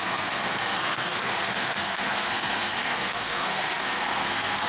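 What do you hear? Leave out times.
00 gauge model train, a Hornby Battle of Britain class locomotive hauling six coaches, running on the layout track: a steady rattling whirr of wheels and motor, with sharp clicks as the wheels cross rail joints.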